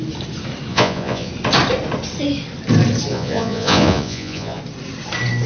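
Refrigerator door being opened and shut: a few knocks, with the loudest thump about three and a half seconds in.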